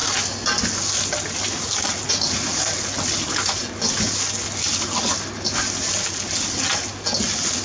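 Hands kneading a moist, butter-rich Stollen yeast dough in a stainless steel bowl: irregular sticky squishing and slapping of the dough.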